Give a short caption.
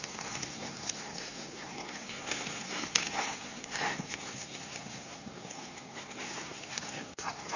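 Leonbergers and a Bernese mountain dog ploughing through a dry bush, with irregular crackling and rustling of snapping twigs and the dogs panting.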